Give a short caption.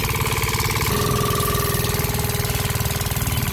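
A small engine-like motor running steadily with a fast, even low chugging and a faint held hum above it.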